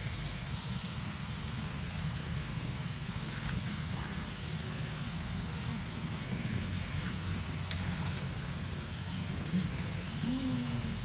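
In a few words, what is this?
insects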